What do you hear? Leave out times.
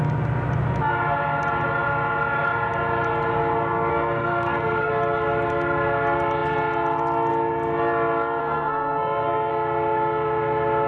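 Diesel locomotives of the Chepe passenger train running with a steady low engine sound.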